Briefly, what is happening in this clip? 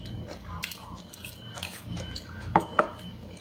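Metal fork clinking and scraping against a ceramic bowl, with chewing between the clinks.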